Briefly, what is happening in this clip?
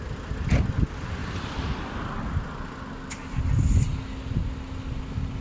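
Queued cars on a road, engines running, with a car moving in the lane alongside.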